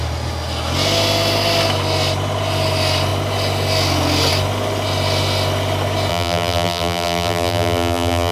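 Engine of a compact tracked mini excavator running steadily as the machine moves in; about a second and a half in the engine note steps up and a higher steady hum joins it, with some light rattling.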